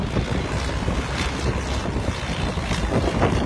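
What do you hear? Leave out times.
Single-engine bush plane flying low overhead, its propeller engine droning steadily under heavy wind buffeting on the microphone.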